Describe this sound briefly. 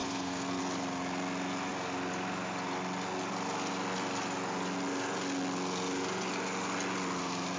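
Walk-behind petrol lawnmower engine running steadily, with a dog barking at it. The barks come a few at a time, often in pairs.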